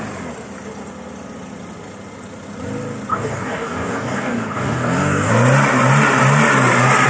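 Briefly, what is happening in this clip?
Lada Niva's four-cylinder engine being revved hard again and again, its pitch climbing and dropping in repeated surges.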